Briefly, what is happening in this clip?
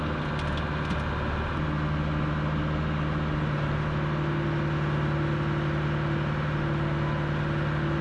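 Diesel engine of heavy earthmoving equipment running steadily at working speed.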